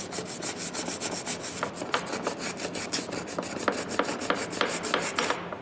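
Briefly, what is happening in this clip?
100-grit sandpaper rubbed by hand in quick, even back-and-forth strokes over the pitted steel of old tongue-and-groove pliers, roughening the surface before bluing.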